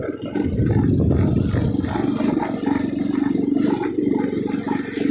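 TrailMaster MB200 mini bike's small single-cylinder engine running as the bike is ridden over grass, heavier in the first couple of seconds and then settling to a steady note.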